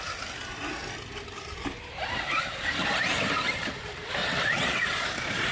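Electric motor of a radio-controlled scale trail truck whining in several bursts, its pitch rising and falling with the throttle.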